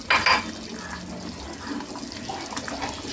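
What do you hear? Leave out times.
Fish curry simmering in an aluminium pot, a faint bubbling of liquid.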